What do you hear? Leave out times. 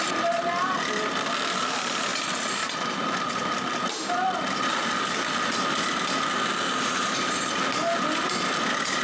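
Belt-driven bench drill press running with a steady motor whine while its bit drills holes through the rim of an aluminium pan.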